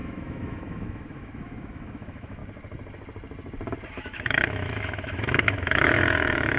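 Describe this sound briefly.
Trail motorcycle engines running on a rough dirt track, heard from on board one of the bikes.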